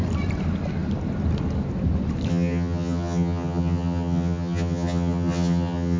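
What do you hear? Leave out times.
Boat engines rumbling steadily, a low continuous drone with some wind on the microphone.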